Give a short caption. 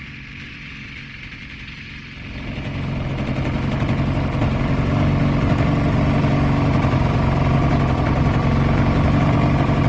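Small outboard motor pushing an inflatable dinghy, running at a steady pitch.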